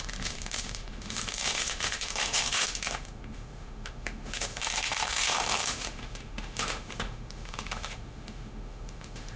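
A foil trading-card pack wrapper being torn open and crinkled by hand, in two crackling bursts: one about one and a half seconds in and one about four and a half seconds in.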